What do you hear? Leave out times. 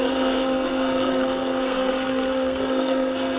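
Lathe running with a steady, even hum while the tool takes a continuous cut on the turning workpiece.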